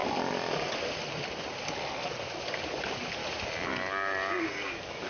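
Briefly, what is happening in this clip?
Cape buffalo in a herd lowing.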